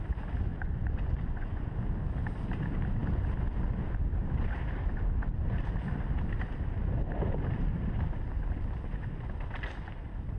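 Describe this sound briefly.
Wind buffeting the microphone while a mountain bike rolls fast down a dirt trail, with tyre noise and rattles and knocks from the bike over bumps.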